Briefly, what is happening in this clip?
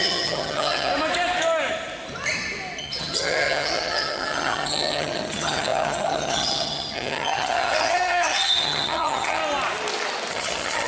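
Basketball game in a large sports hall: a ball bouncing on the hardwood floor, sneakers squeaking, and players and spectators calling out.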